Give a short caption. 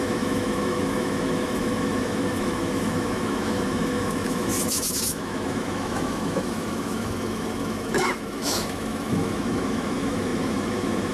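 Glow-worm gas boiler running during a start-up attempt, its fan giving a loud, steady hum.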